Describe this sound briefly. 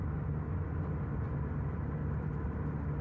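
Steady roar of an Airbus A320's jet engines and rushing air heard inside the cabin from a window seat in flight, with a constant low hum and a faint steady tone.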